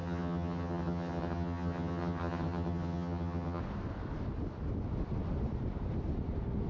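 Wind rushing over the camera microphone of a BMW C 400 GT maxi-scooter at speed, with the scooter's single-cylinder engine and tyre noise underneath. The rush eases a little about four and a half seconds in as the speed drops.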